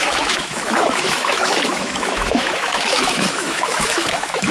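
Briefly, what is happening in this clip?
Double-bladed kayak paddles dipping and pulling through calm sea water, with irregular drips and small splashes from the blades.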